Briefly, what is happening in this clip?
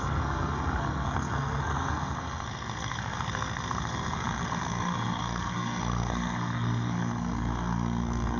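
Junkers Ju-52/3m trimotor taxiing, its three BMW 132 nine-cylinder radial engines running at low power.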